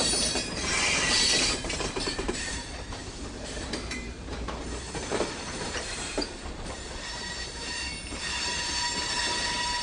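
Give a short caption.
Freight cars of a slow-moving train rolling past, wheels squealing and knocking over the rail joints.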